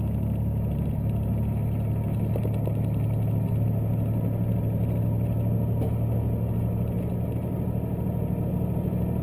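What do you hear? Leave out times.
Diesel express train running, heard from inside the passenger car: a steady low drone of engine and running noise.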